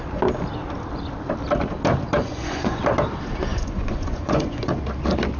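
Irregular sharp clicks and clacks of hands working the A/C gauge hose couplers and service-port caps in the engine bay, with a short faint hiss a little past two seconds in.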